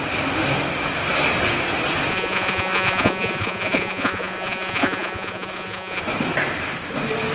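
US-100A automatic bottle unscrambler running: a steady mechanical whir with a high whine, and bottles clicking and clattering irregularly as they are sorted out onto the conveyor.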